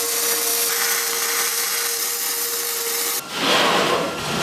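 MIG welding arc on steel, a steady crackling hiss with a faint steady hum under it, stopping abruptly about three and a half seconds in. A heavy steel plate then scrapes as it is slid along the steel of the smoker.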